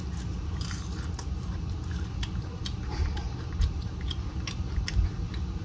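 A person chewing a crisp air-fried Brussels sprout, with scattered small crunches and clicks over a low steady hum.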